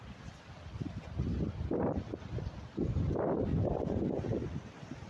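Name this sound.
wind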